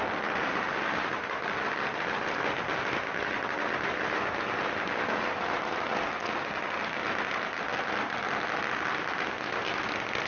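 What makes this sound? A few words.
firecracker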